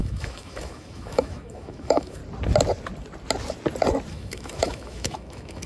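Irregular sharp clicks and small knocks, about eight of them spread over a few seconds, from fishing line and a spinning reel being handled close to the microphone.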